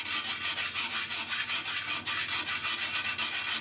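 A wet pumice stone rasping in quick back-and-forth strokes against the porcelain of a toilet bowl, grinding away limescale and ochre deposits.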